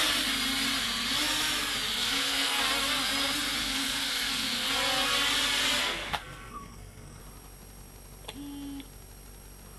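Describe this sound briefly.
XK X251 brushless quadcopter's motors spinning up.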